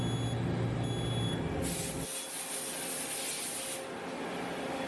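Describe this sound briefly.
Matsuura Cublex-42 5-axis CNC machining center running with a steady hum and whine.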